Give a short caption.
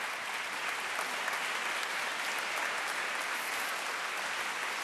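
Concert-hall audience applauding.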